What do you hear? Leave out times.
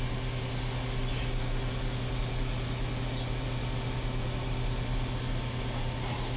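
Steady low hum of a running desktop computer's fans and liquid-cooling radiator, with scattered light clicks and taps.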